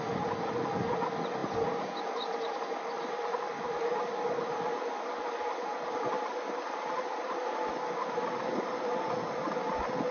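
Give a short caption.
Yamaha YPJ-TC e-bike's mid-drive assist motor whining at a steady pitch under pedalling.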